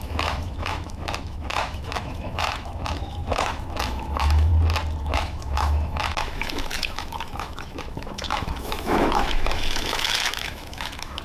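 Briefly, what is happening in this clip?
Raw, uncooked white rice grains being chewed: a rapid, steady crunching.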